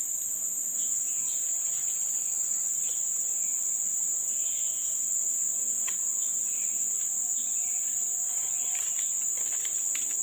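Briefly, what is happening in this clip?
A steady, high-pitched chorus of insects that does not let up.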